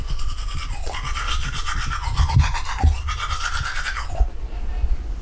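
Teeth being brushed with a manual toothbrush: quick, rapid scrubbing strokes that stop about four seconds in.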